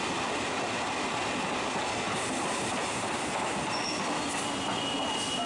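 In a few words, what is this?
train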